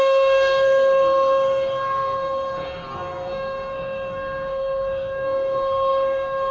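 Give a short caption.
Federal Signal Thunderbolt 1000 civil defense siren starting up.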